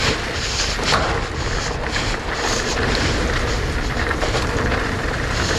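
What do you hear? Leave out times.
Electric mountain bike, a 2019 Giant Trance E+ 2, riding fast downhill on a dirt trail. Steady wind noise on the microphone and tyre rumble, with a constant run of small clicks and knocks as the bike rattles over rough ground.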